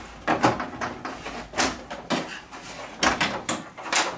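Plastic back cover of a large LED TV being pried and lifted off, its snap-in clips coming loose in a series of sharp clicks and clacks, about six or seven in all.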